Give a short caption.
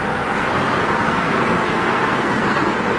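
Steady roar of road traffic, a continuous even rushing with no engine note standing out.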